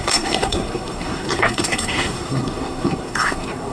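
Knife and fork clinking and scraping on a hammered metal plate while cutting a hamburg steak. There are a few sharp clicks in the first second and a louder one about one and a half seconds in.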